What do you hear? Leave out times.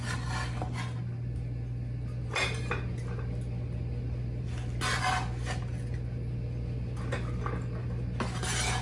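Cleaver chopping through peeled onions on a plastic cutting board.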